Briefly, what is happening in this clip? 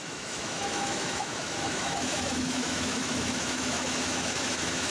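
Car assembly line machinery running: a steady hiss and din of factory air and machines.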